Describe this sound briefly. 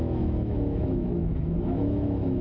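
V8 race car engine heard from inside the cabin at racing speed, revving up in long climbs through the gears.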